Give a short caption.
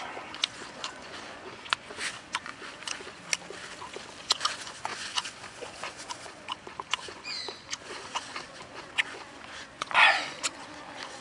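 Close-up eating sounds.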